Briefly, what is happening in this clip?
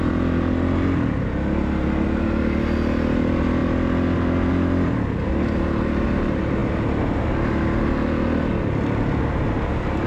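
Honda CRF450RX dirt bike's single-cylinder four-stroke engine running under way, its pitch rising as it accelerates and dropping back with gear changes several times.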